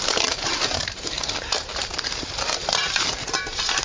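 Continuous crunching and crackling of dry debris such as grass, soil and rubble being trodden and shifted, full of small sharp snaps.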